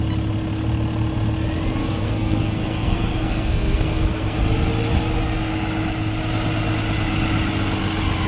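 Yard truck (terminal tractor) engine running steadily with a constant low hum as the truck rolls slowly past and pulls up close.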